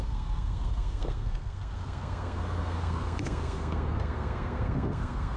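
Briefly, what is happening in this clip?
City street traffic heard from a moving bicycle: motor vehicles running nearby under a heavy low rumble.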